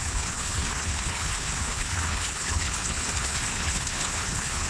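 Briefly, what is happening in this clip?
Heavy rain falling on the open sea: a steady dense hiss of drops hitting the water, with a low rumble underneath.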